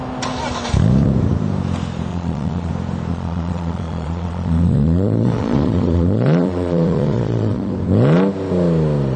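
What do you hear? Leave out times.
BMW Z3 M Roadster's straight-six with a Meisterschaft GT aftermarket exhaust, accelerating through the gears: the pitch climbs and drops back at three upshifts. Later the revs rise and fall.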